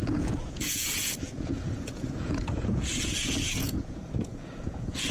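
Spinning fishing reel and rod being handled and cranked while a line snagged on the anchor is worked free. A low rumble runs throughout, broken by three short bursts of hiss and a couple of sharp clicks.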